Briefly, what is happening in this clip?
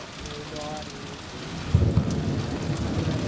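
Thunderstorm rain falling steadily.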